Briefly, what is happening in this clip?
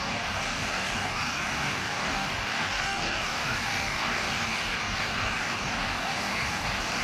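Claas Lexion 760 Terra Trac combine harvester running under load while harvesting corn: a steady, dense mechanical rush of engine and threshing that grows slightly louder as the machine comes closer.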